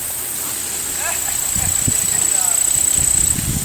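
A horse walking on an arena's sand footing, with soft hoofbeats and a single sharp knock about two seconds in. A steady high insect-like whine sits underneath.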